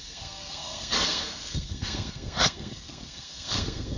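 Finnish Hr1 steam locomotive hissing steam in separate bursts: a longer one about a second in, then two short sharp ones, over a low rumble.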